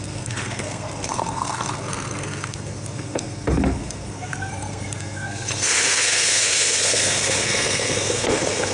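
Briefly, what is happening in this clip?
Rice and carrots frying and being stirred in a non-stick pan, with a utensil knocking against the pan in a quick run of about eight clicks and a few single knocks.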